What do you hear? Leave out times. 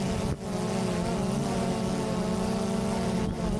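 Multirotor drone's electric motors and propellers buzzing steadily in flight, the pitch wavering up and down as the motors speed up and slow down. Wind noise on the microphone underneath.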